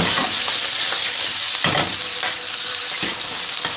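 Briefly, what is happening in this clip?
Onion, chicken and freshly added spring onions sizzling steadily in hot oil in a non-stick pan, while a plastic spatula stirs them, scraping and knocking against the pan several times at irregular moments.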